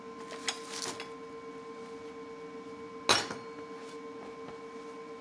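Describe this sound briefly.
A steady background hum with a few separate knocks and clunks of tools and parts being handled on a metal workbench.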